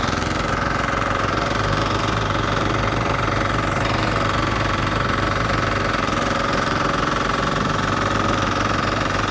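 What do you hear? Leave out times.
Small engine of a walk-behind double-drum roller running steadily as the roller compacts a layer of soil.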